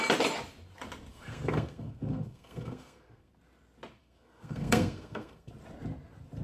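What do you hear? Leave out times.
Hammer blows on metal suspension parts: two single strikes.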